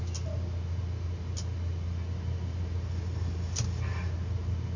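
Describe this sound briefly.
Tower crane machinery running: a steady low hum that grows louder for stretches as the trolley travels along the jib, with scattered sharp clicks.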